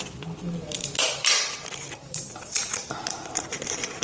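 Clear sticky tape being handled, torn and pressed onto a paper cube: a scattering of short crackles and sharp clicks.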